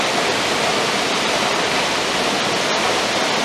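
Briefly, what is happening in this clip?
Waterfall rushing: a steady, even wash of falling water with no breaks or changes.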